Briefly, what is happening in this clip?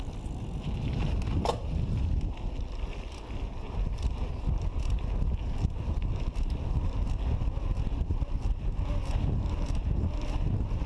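Heavy wind buffeting the microphone as a mountain bike rolls downhill on a paved lane, with tyre rumble underneath.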